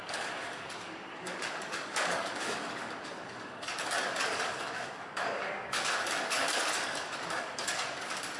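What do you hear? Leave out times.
Indistinct voices, too unclear to make out words, with scattered light knocks and movement noise.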